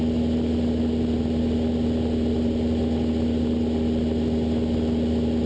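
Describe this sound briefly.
Cessna 172SP's four-cylinder Lycoming IO-360 engine and propeller running at a steady cruise setting in flight: a loud, even drone with a strong low hum, its pitch not changing.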